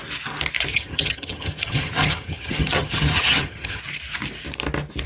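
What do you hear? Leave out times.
A sheet of origami paper being folded and creased by hand.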